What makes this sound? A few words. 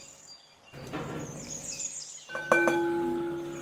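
whisk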